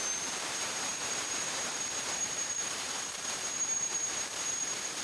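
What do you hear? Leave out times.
Small turbojet engine on a trailer test rig running at full throttle, at about a 4:1 compressor pressure ratio: a loud, steady rushing noise with a thin high whine on top.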